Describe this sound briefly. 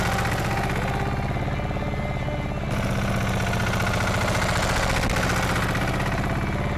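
Small Pasquali tractor's Lombardini diesel engine running steadily and loudly with a knocking rattle as the tractor drives and works a rear blade through a manure pile.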